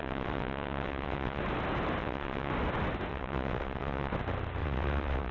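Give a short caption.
Steady loud rush of wind and the electric motor and propeller of an E-flite UMX F-27 micro flying wing in flight, picked up by its onboard FPV microphone. A faint motor pitch rises and falls a couple of times, and the sound drops out briefly now and then.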